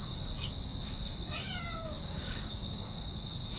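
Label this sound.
cat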